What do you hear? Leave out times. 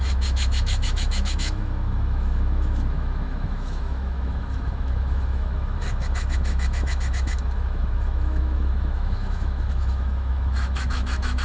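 Thin wooden model parts being worked by hand.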